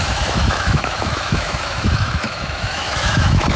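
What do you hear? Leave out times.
SG-1603 1/16-scale brushed electric RC drift car driving on asphalt.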